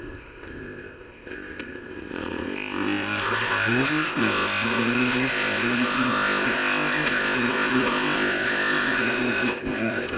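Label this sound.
motorcycle engine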